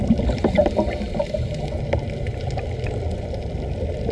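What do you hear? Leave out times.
Underwater sound heard through a camera's waterproof housing.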